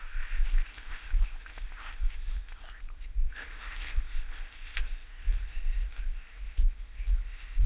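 Muddy water splashing and sloshing as a runner wades through a water-filled pit and climbs out the far side, heard from a body-worn action camera. Heavy irregular low thumps from the jolting camera run underneath, and sharp knocks near the end as the running strides pick up.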